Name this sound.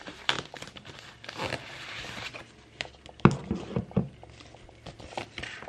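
plastic wrapping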